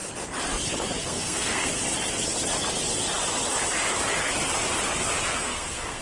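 Sea waves washing onto a sandy beach, the rush of surf swelling about half a second in and easing off near the end, with wind buffeting the microphone.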